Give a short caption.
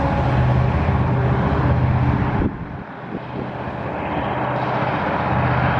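Two Tasrail diesel-electric locomotives hauling a loaded coal train, their engines running hard under load with a deep, even throbbing beat.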